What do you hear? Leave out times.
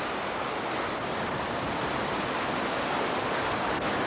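Hurricane-force wind and driving rain from Hurricane Iniki, a dense steady rush buffeting the camcorder microphone.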